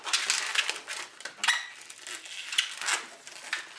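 Latex modelling balloons squeaking and rubbing against each other as they are twisted and bent by hand into loops, in a string of short, irregular crunchy squeaks.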